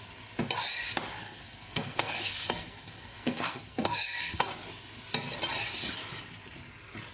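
Metal spoon stirring diced vegetables and chicken frying in oil in a stainless steel pot, with sizzling that swells as the food is turned and repeated clinks of the spoon against the pot.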